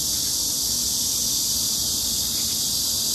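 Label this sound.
cicadas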